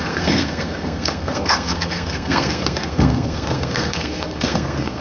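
Handling noise as a printed canvas is worked over a wooden stretcher frame: scattered rustles and light taps, a dull thump about three seconds in, and two sharp clicks a little after four seconds.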